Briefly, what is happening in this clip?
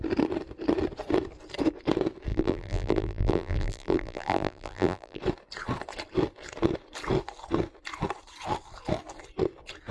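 Shaped ice cubes being bitten and chewed up close to the microphone.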